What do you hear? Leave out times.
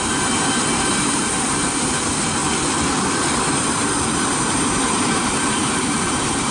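Steady rushing noise of a parked jet airliner's turbine running, with a faint high steady whine over it.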